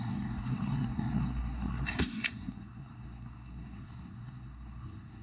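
A Bug-A-Salt salt gun firing once, a single sharp shot followed about a third of a second later by a smaller snap. A steady high insect trill, like crickets, continues behind it.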